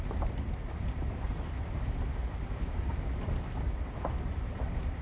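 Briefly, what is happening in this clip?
Open-top safari jeep driving along a dirt track: a steady low rumble of engine, tyres and wind.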